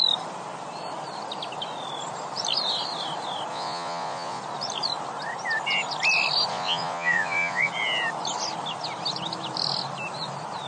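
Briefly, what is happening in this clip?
Birds chirping and calling in repeated clusters of short, quick sweeping notes over a steady background hiss.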